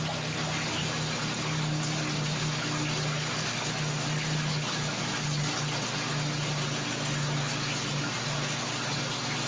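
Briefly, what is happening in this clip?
Steady running and splashing water in an aquaponics fish tank, with a low steady hum underneath.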